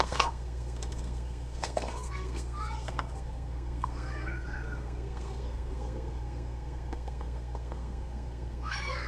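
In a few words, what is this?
containers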